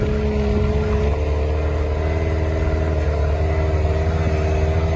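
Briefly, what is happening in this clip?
Rock-crawler buggy's engine running under load at steady revs as the buggy climbs nose-up up a near-vertical rock ledge.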